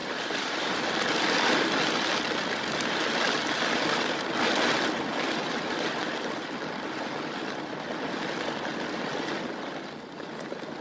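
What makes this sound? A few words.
rain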